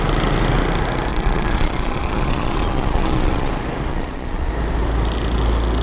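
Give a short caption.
Busy city road traffic: a dense mix of vehicle engines and tyre noise over a steady low rumble.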